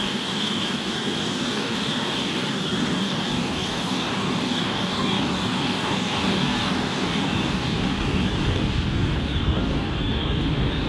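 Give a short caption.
Dassault Falcon 7X business jet's three rear-mounted turbofans running at taxi power: a steady jet whine over a low rumble.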